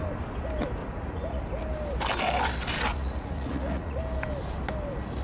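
A dove cooing in repeated soft three-note phrases, short-long-short. About two and a half seconds in, a brief rustling noise is the loudest sound.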